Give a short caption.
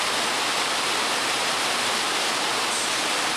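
Steady, loud rushing of air, an even hiss with no breaks.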